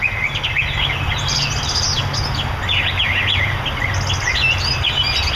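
Many small birds chirping and twittering at once, quick overlapping chirps throughout, over a steady low rumble.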